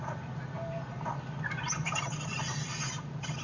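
Birds in an aviary screeching harshly, a dense rasping racket that sets in about one and a half seconds in and breaks off briefly near the end. A few faint chirps come before it, and a steady low hum runs underneath.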